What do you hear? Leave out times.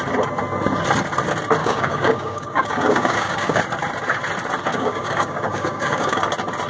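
Wincor Nixdorf ReVendo 7000 reverse vending machine running: its rollers spin a plastic deposit bottle in the intake for scanning, with motor noise and irregular clattering of plastic throughout.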